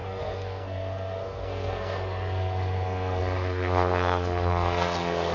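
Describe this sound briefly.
Propeller biplane's piston engine running as it makes a low pass, growing louder as it nears, its pitch sliding steadily lower as it goes by.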